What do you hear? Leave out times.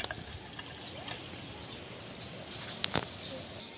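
Handling noise from a phone being carried across sandy ground.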